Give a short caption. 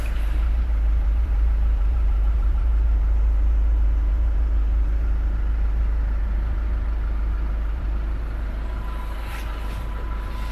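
A 2016 Volkswagen Caddy van's engine idling with a steady low rumble.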